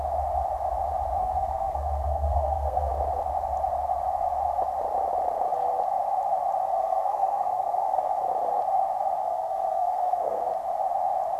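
Steady hiss of creek water recorded underwater through a waterproof camera's housing. A low rumble sits underneath it until about five or six seconds in.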